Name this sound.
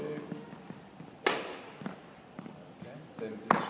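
badminton racket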